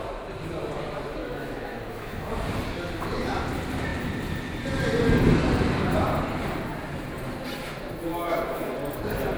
Power Station of Art, Shanghai - Production exhibition wall
Construction workers are arranged exhibition, the third floor, The museum exhibition is arranged, Binaural recording, Zoom H6+ Soundman OKM II (Power Station of Art 20131127-4)
Huangpu, Shanghai, China